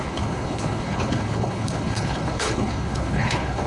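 A few scattered light clicks and knocks from handling a cordless drill and wooden trellis pieces, the loudest a little past halfway and a sharp one near the end, over a steady low background hum. The drill motor does not run.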